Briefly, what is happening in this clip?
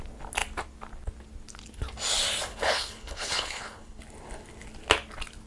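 Close-miked eating: a person biting and chewing food, with many short crunches and clicks.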